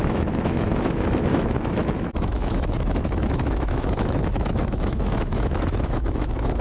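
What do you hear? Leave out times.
A 2002 Fountain 35 Lightning powerboat running at top speed, about 82–83 mph: the engines drone under heavy wind buffeting on the microphone and the rush of water.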